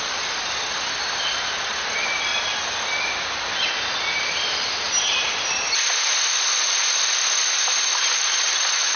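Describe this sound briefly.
Forest ambience of insects chirring in a steady high drone.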